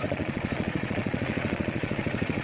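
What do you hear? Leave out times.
Engine-driven circular saw bench running steadily while its blade rips waru (sea hibiscus) wood into boards.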